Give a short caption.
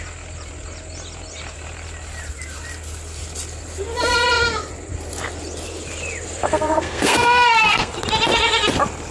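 Several drawn-out animal cries.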